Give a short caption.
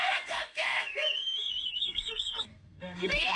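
People screaming in fright at scare pranks.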